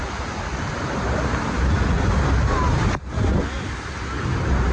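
Horseshoe Falls at Niagara, heard close below from a boat: a steady, heavy rush of falling water with wind buffeting the microphone. A single sharp click comes about three seconds in.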